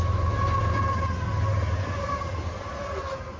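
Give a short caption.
Canadian Pacific freight train's diesel locomotives approaching and passing close by.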